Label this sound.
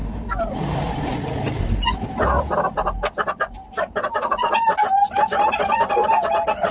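chicken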